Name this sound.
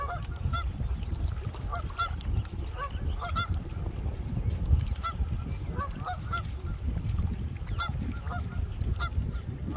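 goose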